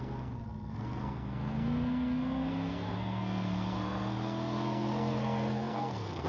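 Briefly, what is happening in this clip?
Modified 4x4 race truck's engine revving hard and easing off over and over as it runs the course.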